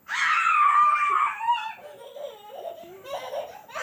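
A young child's high-pitched squeal of laughter, starting about a quarter second in and lasting over a second, then quieter, lower laughing.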